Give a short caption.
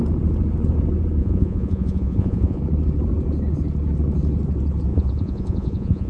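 A vehicle engine running steadily at low speed, following the flock at walking pace.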